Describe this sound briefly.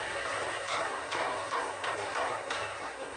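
Locomotive repair-shop noise on an old film soundtrack with a steady low hum.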